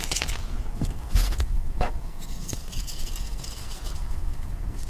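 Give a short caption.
Soft chalk blocks, some topped with glitter, crushed and crumbled by hand: irregular crunching and crackling, with powder sifting through the fingers and hands digging into loose chalk powder.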